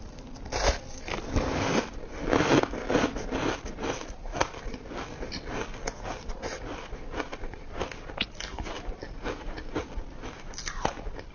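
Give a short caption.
Frozen shaved ice being bitten, chewed and crumbled.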